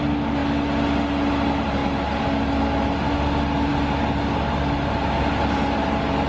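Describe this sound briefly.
The Caterpillar C7 six-cylinder diesel engine of a Sandvik DX680 crawler drill rig running steadily at a constant speed, a low rumble with a steady hum.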